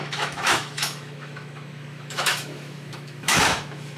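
Hotel room door opened and shut: several light clicks and rustles from the lock and handle, then the door closing with a thud about three and a half seconds in, over a steady low room hum.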